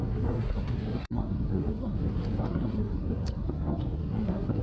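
Steady low hum of a fishing boat's motor, with wind buffeting the microphone. The sound cuts out for an instant about a second in.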